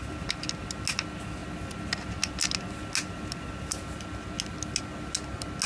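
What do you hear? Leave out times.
About fifteen sharp, irregular clicks and taps of a precision Torx screwdriver bit on the tiny back-cover screws and plastic case of a Pebble smartwatch as the screws are retightened.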